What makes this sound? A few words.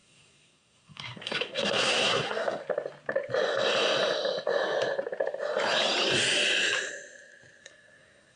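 steam iron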